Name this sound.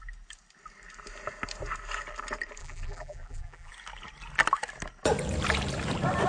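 water splashing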